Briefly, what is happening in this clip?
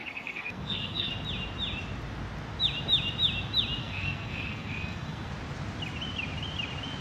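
Northern mockingbird singing: short phrases of quick, high repeated notes, each phrase given a few times before it switches to another, over a steady hiss of rain.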